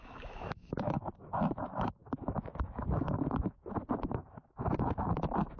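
Water sloshing and knocking against an action camera as it is dipped and moved underwater in a shallow river: muffled irregular bumps and clicks over a low churning rumble. Near the end it cuts off suddenly to a faint steady hiss.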